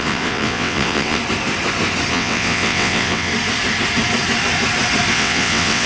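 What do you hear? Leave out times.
Peppercorn A1 steam locomotive No. 60163 Tornado, a three-cylinder Pacific, running past with its train of coaches.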